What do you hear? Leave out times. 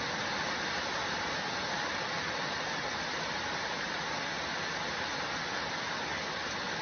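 Heavy rain falling steadily in a dense, even hiss that neither builds nor eases.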